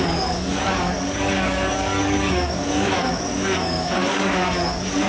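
Mini CP micro collective-pitch RC helicopter in flight on dual brushless motors: a steady high-pitched motor whine that wavers slightly in pitch, over the whir of the spinning rotors.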